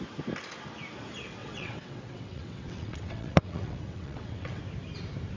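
A football kicked hard with a studded football boot: a sharp thud right at the start and a louder one about three seconds in. A few short bird chirps come around a second in, over steady outdoor background noise.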